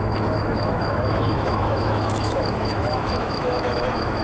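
Distant F-35A's Pratt & Whitney F135 jet engine, a steady low rumble as the aircraft comes in on approach. A high, evenly repeating chirp sounds over it.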